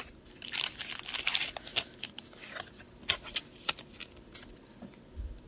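Pokémon trading cards handled and slid against one another in the hands: an irregular run of soft flicks and rustles, with a dull bump near the end.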